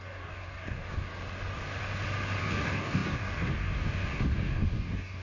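Snowstorm wind and a vehicle on the snowy road: noise building over several seconds into loud, ragged gusts buffeting the microphone near the end, over a steady low hum.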